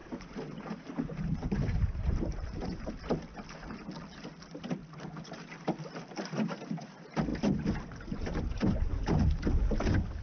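Wind buffeting the microphone on a small wooden sailing skiff under way, with water splashing against the hull. The wind rumble eases for a few seconds in the middle and comes back strongly after about seven seconds.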